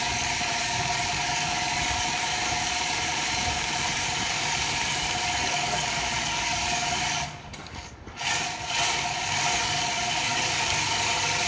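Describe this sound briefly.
XC-2150H post-bed zigzag lockstitch sewing machine running fast, stitching straw braid into a hat: a steady mechanical whir with a constant whine.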